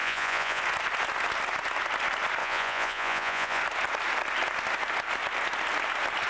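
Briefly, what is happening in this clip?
The last sung notes die away into a quiet pause.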